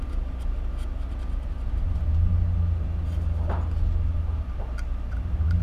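Utility knife blade carving small chips along the edge of a wooden lure body, giving faint, scattered scratchy cuts and scrapes. A low hum comes in about one and a half seconds in.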